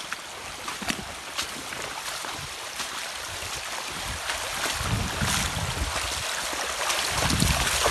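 Shallow river rippling over stones and weed, with a dog splashing through the water near the end. Gusts of wind buffet the microphone about halfway through and again shortly before the end.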